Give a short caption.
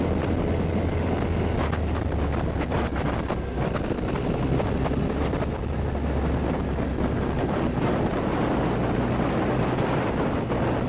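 Kawasaki Z1000 inline-four motorcycle engine running at speed, buried in heavy wind noise on the microphone.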